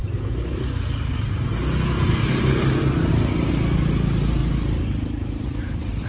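Street traffic with a motorbike passing close by: a low engine hum and road noise that swell in the middle and then ease off.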